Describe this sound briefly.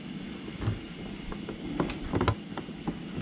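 Scattered light clicks and taps of a metal fairing ball-mount bracket being worked down between a motorcycle windshield and fairing, catching on the brass windshield-bolt fitting.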